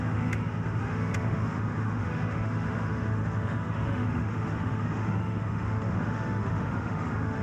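Steady engine and tyre noise of a car cruising on a highway, heard from inside the cabin as a low hum, with a few faint clicks in the first second and a half and near the end.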